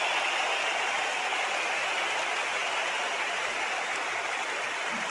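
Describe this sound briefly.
Large stadium crowd applauding and cheering in a dense, steady roar that slowly eases off.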